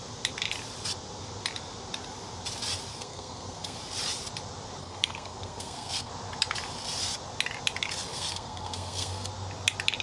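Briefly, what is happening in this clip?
Aerosol spray-paint can hissing in many short bursts, with a few longer passes, as brown paint goes onto the rifle.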